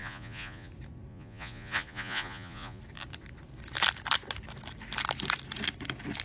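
Foil-lined wrapper of a vintage Pokémon Jungle booster pack crinkling and crackling as its crimped top seal is peeled apart by hand. The crackles come in an irregular run, briefly stopping just before a second in, with the loudest cluster about halfway through.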